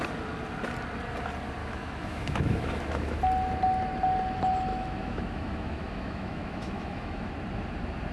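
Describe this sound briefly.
2014 GMC Sierra's 5.3-litre L83 Vortec V8 idling steadily.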